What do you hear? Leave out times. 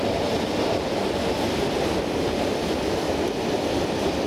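Empty open-top freight wagons rolling past, a loud steady rumble and clatter of steel wheels on the rails.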